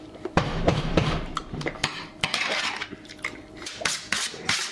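Metal fork scraping and clinking against a metal baking sheet in a quick, irregular series of strokes while scooping up melted nacho cheese.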